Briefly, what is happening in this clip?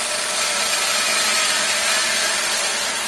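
Homemade bandsaw mill's band blade, driven by a 4 HP electric motor, sawing a board off a pine log: a steady, loud hiss of cutting with a faint tone that wavers slightly in pitch as the head is fed along.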